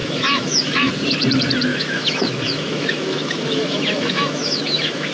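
Wild birds calling: scattered short chirps and downward-sliding whistles, with a quick run of short notes about a second in.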